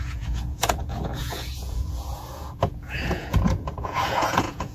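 Sheet of cardstock being folded in half along its score line and pressed flat by hand on a scoring board: light paper rubbing and rustling, with a few sharp clicks, the clearest about a half and two and a half seconds in.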